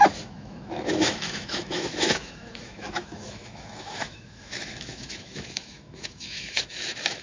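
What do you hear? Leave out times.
Cardboard box being opened and the paper and tissue inside handled: irregular rustling and scraping with a few sharp clicks of cardboard.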